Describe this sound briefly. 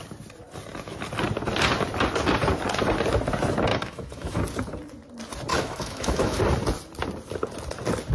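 Paper gift bag and tissue paper rustling and crinkling as they are handled and packed, in a run of irregular crackles.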